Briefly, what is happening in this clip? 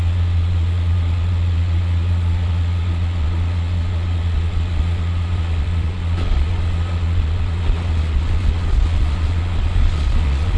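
Cabin sound of a JR Kyushu KiHa 40 diesel railcar under way, its Komatsu SA6D125HE-1 diesel engine working steadily under load on the climb over the pass, a deep drone with a faint steady whine above it.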